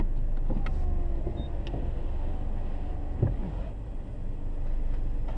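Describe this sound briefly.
Car idling, heard from inside the cabin as a steady low rumble.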